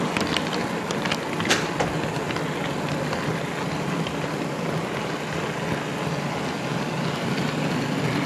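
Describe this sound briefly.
HO-scale model train rolling along the track, heard from the camera car riding on it: a steady rumble of wheels on rails, with scattered light clicks from rail joints and turnouts.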